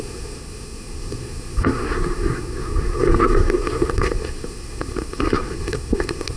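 Mountain bike riding over a rutted, muddy dirt track: tyres crunching on the dirt, with several sharp knocks and rattles from the bike, the loudest about one and a half seconds in.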